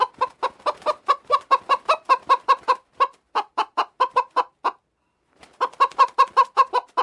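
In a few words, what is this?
chicken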